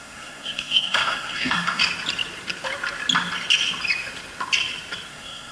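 A frontenis rally: half a dozen sharp cracks of the rubber ball off the rackets and the frontón wall, the loudest near the end, with short high squeaks from the players' shoes on the court.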